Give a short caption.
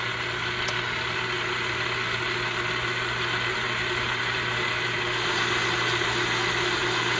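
Portable cylinder boring bar running, its spinning cutter boring out the cast-iron sleeve of a Kawasaki 900 two-stroke jet ski cylinder. It is a steady machine drone with a low motor hum.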